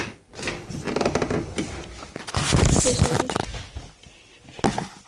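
Handling noise of a phone held close to the microphone: rubbing, rustling and knocks as it is moved about and covered by a hand, loudest about two seconds in, with a sharp click near the end.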